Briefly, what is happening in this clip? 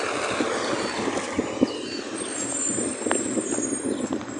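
Garbage truck's diesel engine running as it drives along a street.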